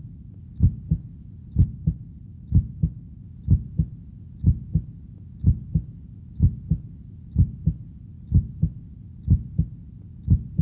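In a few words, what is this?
heartbeat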